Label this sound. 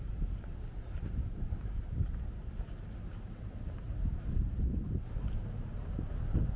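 wind noise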